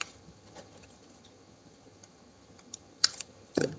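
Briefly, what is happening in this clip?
Small craft scissors snipping foam adhesive Dimensionals off their sheet, heard as scattered short snips and clicks with soft paper handling between them and quiet gaps.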